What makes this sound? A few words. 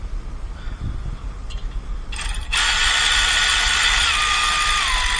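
cordless ratchet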